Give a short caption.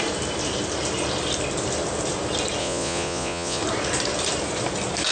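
Steel pizza cutter wheel slicing through a pan-baked pizza's crisp crust on a plate: faint scattered clicks and crunches.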